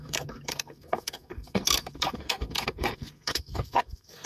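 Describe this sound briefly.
Ratchet wrench with a half-inch-drive 17 mm deep socket, clicking quickly and unevenly as it turns a bolt.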